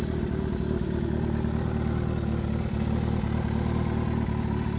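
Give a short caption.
Kawasaki ZX-14R's inline-four engine running steadily through a short RLS Exhaust slip-on muffler.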